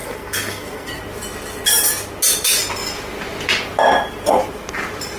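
A ceramic bowl clinking against a glass mixing bowl and then being set down on the counter, with a wire whisk picked up: a series of about eight short, light clinks and knocks.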